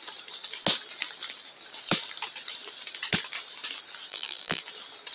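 A thin stick knocked in the slow 'batuque' rhythm, a hunter's lure to draw an agouti closer: four sharp wooden knocks about one and a quarter seconds apart, each a little softer than the last.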